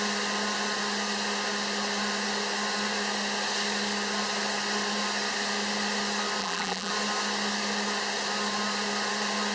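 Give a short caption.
Steady mechanical hum with a strong low drone over an even hiss, like a motor-driven machine running.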